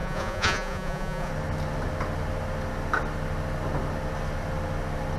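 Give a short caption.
Steady electrical hum of an idling MIG welder.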